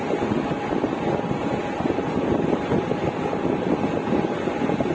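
Mumbai suburban electric local train running along the track: a steady rumble of wheels and rushing air, with a thin steady whine through it and wind on the microphone.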